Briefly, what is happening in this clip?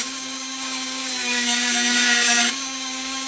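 Dremel rotary tool with a cutoff wheel on its flex shaft, cutting a notch into a stuck steel screw head. After a few small clicks it starts up with a steady high whine, and the grinding noise swells in several bursts as the wheel bites into the metal.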